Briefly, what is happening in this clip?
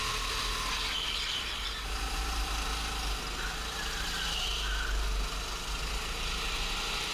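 Go-kart engine running at speed. Its pitch rises and falls repeatedly as the kart accelerates out of the corners and lifts off into them.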